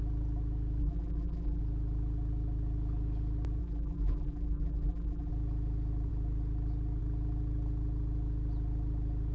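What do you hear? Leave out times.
Mk7 Volkswagen Golf GTI's turbocharged 2.0-litre four-cylinder running through a VWR Cup Edition aftermarket exhaust.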